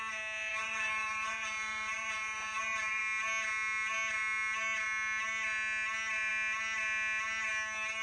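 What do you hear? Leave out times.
Simplex 2903 fire alarm horn sounding continuously: a loud, steady horn tone with many overtones that does not change pitch.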